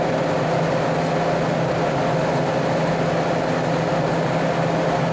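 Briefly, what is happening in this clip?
Hampton Bay BHDH2500AS1 dehumidifier running normally: a steady, loud fan whir over the quiet hum of its reciprocating compressor.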